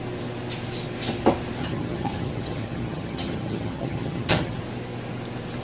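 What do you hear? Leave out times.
Scattered light household knocks and clicks over a steady low hum.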